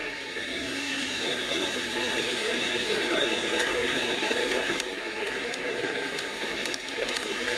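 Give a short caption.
Dirt bike engine running hard at speed, its pitch stepping up and down with throttle and gear changes, with a steady mechanical rattle throughout. The engine note drops briefly a few times when the throttle is rolled off.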